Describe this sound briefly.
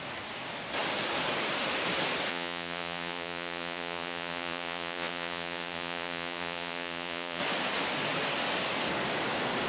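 Mountain waterfall.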